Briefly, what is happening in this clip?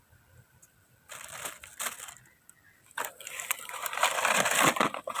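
Dry fallen leaves crunching and rustling on the forest floor.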